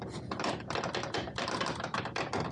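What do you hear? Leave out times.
Nylon cable ties being pulled tight through their ratchets: a few separate clicks.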